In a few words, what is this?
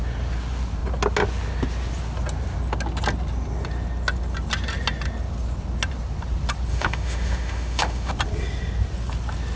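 headlight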